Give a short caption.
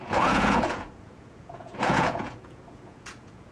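Electric sewing machine stitching in two short bursts.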